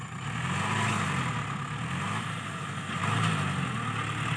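New Holland TS90 tractor's diesel engine working under load as it pushes soil with its front blade, its note swelling and rising twice, about a second in and again past three seconds. The owner says its diesel pump leaks but the engine still pulls with full power.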